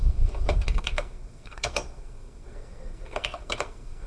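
Keystrokes on a TRS-80 Model 100's keyboard, typed on the freshly repaired keys: a quick run of clicks about a second in, two more near two seconds, and another short run a little past three seconds.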